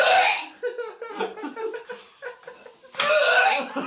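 A woman retching loudly twice, about three seconds apart, the first with a rising pitch; she is gagging at the smell of a freshly opened can of surströmming. Fainter vocal sounds come between the two retches.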